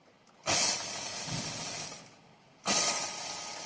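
Juki industrial sewing machine running in two bursts of stitching: it starts abruptly about two-thirds of a second in, runs steadily for about a second and a half and winds down, then starts abruptly again near three seconds and keeps running.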